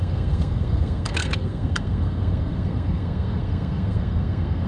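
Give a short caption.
Steady low rumble of wind buffeting a phone microphone.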